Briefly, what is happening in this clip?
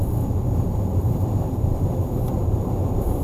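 Steady low rumble of a car driving along a highway, heard from inside the cabin: engine and tyre noise with no change in pace.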